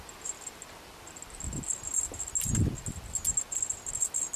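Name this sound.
cat toy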